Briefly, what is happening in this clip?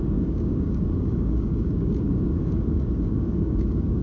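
Boeing 737-800's CFM56-7B engines and the rumble of the jet rolling along the runway, heard inside the cabin by a window over the wing: a loud, steady low rumble that holds level throughout.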